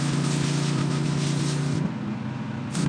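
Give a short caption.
Pressure washer wand blasting water onto a concrete walkway.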